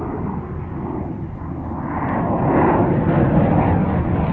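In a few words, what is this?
jet engine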